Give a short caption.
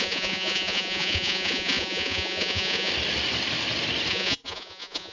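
Model Class 42/43 Warship diesel locomotive running on a model railway: a steady hissing motor whine.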